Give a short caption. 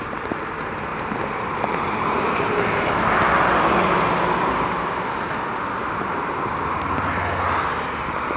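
Jet airliner engines heard through torrential rain.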